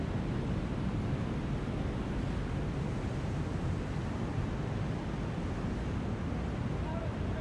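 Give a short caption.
Steady rush of a fast-flowing river current through a narrow rock canyon, with one brief knock late on.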